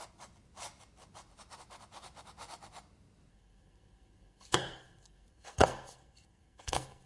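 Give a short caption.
Kitchen handling sounds: a wooden spatula clicking and scraping in an enamel frying pan as small pan-cooked pizza dough rounds are turned and lifted out.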